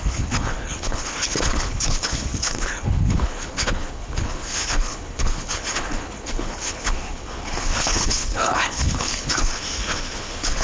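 Skis, poles and clothing moving in deep powder snow: scattered crunches, scuffs and low thumps. A brief laugh comes about eight and a half seconds in.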